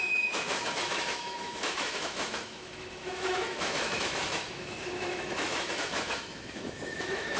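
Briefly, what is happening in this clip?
Freight train cars rolling past, their wheels clanking again and again over the rail joints of a diamond crossing. Short, high wheel squeals come and go.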